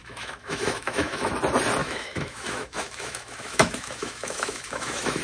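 Gift wrapping being crinkled and torn off a boxed card game by hand, faint and irregular with small crackles and clicks.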